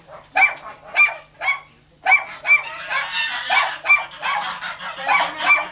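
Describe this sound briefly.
Domestic geese honking over and over, short calls in quick runs with brief pauses between.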